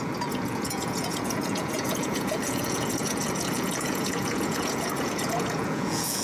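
Water pouring in a steady stream from a 2-litre plastic bottle into a titanium Snow Peak Trek 900 camping pot, filling it. There is a short louder rush near the end.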